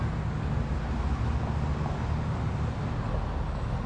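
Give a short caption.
Street traffic: a steady low engine rumble from motor vehicles close by.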